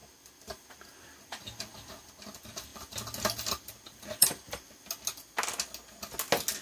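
Irregular clicks and taps of small metal hardware (screws, washers, front-panel parts) being handled and worked loose with hand tools, busiest in the middle with a few sharper knocks.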